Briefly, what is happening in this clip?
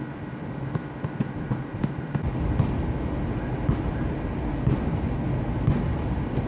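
A basketball being dribbled on a hard outdoor court.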